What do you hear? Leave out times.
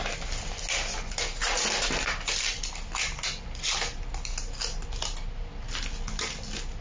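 Aluminium foil crinkling and crackling as it is crumpled and pressed by hand around a wire armature, in short irregular bursts.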